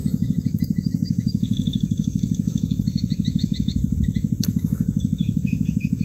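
A steady low throbbing, about a dozen pulses a second, with trains of high chirping calls over it and two sharp clicks near the end.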